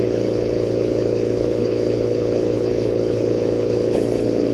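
Steady motor hum: an even drone of several fixed low tones over a light hiss, with a faint click about four seconds in.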